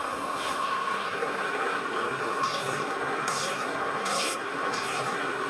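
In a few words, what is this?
file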